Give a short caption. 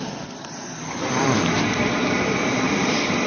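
Two isobutane-propane canister stoves, an MSR Pocket Rocket and an MSR Reactor, burning on high under pots of water: a steady rushing hiss, the open-flame Pocket Rocket the noisier of the two.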